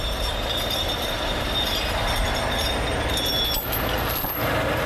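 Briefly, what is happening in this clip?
Heavy tow truck's diesel engine idling with a steady low rumble, while recovery chains and rigging are handled in a side compartment.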